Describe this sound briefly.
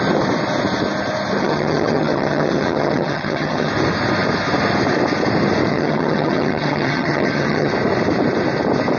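John Deere 764 High Speed Dozer's 6.8 L diesel engine running under load as the dozer pushes and grades dirt with its blade, with wind noise on the microphone.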